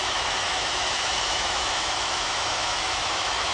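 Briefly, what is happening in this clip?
Airbus A330-200F freighter's two Rolls-Royce Trent 772B turbofans running at taxi power.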